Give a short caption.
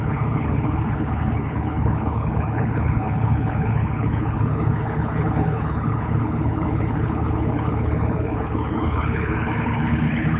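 Tractor engine running under load while driving a straw chopper that cuts straw and blows it into a trailer, a steady mechanical drone.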